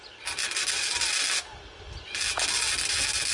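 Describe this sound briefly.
Flux-core wire welder (Titanium Easy-Flux 125) arc welding steel in a series of short runs.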